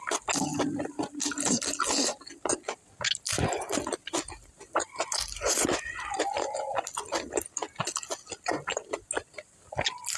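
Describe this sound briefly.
Close-miked eating sounds: a person chewing mouthfuls of rice with a crispy fried topping, with many sharp, irregular crunches.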